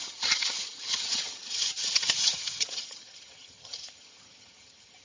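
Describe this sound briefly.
Rustling and crackling of dry grass and brush underfoot.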